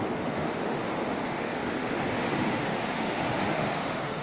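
Sea surf washing onto a sandy beach, swelling a little past the middle as a wave breaks, with wind rumbling on the microphone.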